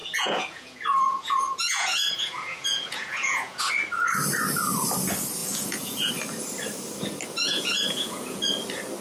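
Several birds chirping and calling, with short overlapping calls that rise and fall in pitch. About four seconds in, a steady low rumble and hiss joins underneath.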